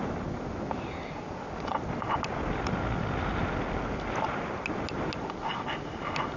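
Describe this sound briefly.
Airflow rushing over the microphone of a camera carried in flight under a paraglider, rising and falling.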